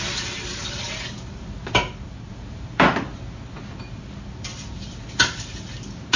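Chicken stock poured from a measuring cup into the Instant Pot's inner pot over the toasted rice for about two seconds, then four sharp knocks of kitchenware against hard surfaces, the loudest about halfway through.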